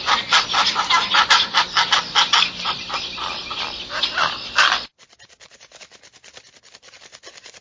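Birds calling in a fast, dense run of short harsh calls that cuts off abruptly about five seconds in. After that only a faint, rapid, even ticking remains.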